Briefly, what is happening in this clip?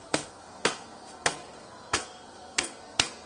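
Hands slapping and punching iron-palm conditioning bags.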